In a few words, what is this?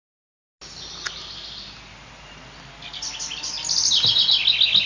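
bird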